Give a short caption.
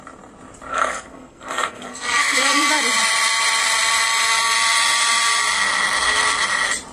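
African grey parrot giving long, harsh, angry calls.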